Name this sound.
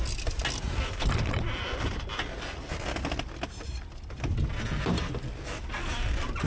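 sailboat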